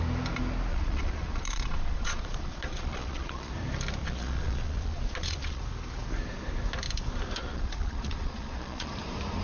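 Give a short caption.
Scattered metallic clinks and taps of hand tools against engine parts while a belt tensioner is being fitted.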